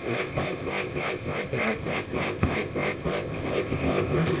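Stand-up jet ski's Dasa 850 two-stroke twin, its revs swinging up and down about twice a second, with one sharp click midway. Just before the end it settles to a steady lower note.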